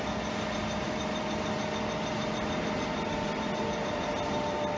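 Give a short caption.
Jones & Shipman 1311 external cylindrical grinder running without load: a steady hum from its motors.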